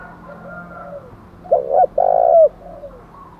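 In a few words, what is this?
dove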